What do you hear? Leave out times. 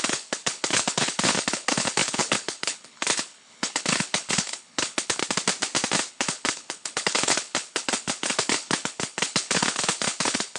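The Big Whistler ground fountain firework burning, spraying sparks with a continuous dense crackling hiss made of many rapid pops.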